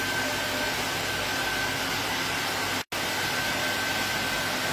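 Steady fan-like hum and hiss with a constant high whine. The sound drops out completely for an instant a little past halfway.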